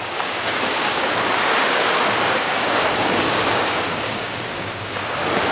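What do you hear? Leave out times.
Small ocean waves breaking and washing up a sandy beach.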